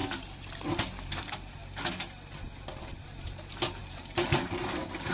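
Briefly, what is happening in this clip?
A JCB 3DX backhoe loader's diesel engine runs steadily while its backhoe bucket scrapes and drags through loose stones, giving several gritty bursts of scraping and rattling rock.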